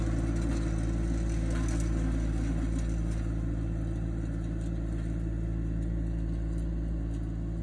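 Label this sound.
tractor engine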